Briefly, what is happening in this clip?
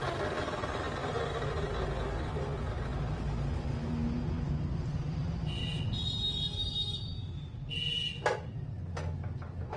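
Electric motor and cutting wheel of a repaired KPT KC 355+ 14-inch cut-off machine running free at full speed with a steady high whine.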